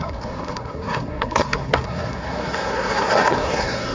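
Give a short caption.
Skateboard wheels rolling on smooth concrete.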